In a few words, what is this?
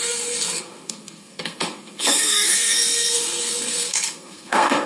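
electric screwdriver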